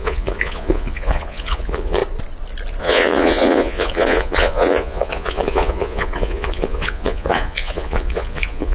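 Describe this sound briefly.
Close-miked chewing and wet mouth sounds of a person eating wide rice-skin noodles in chili oil.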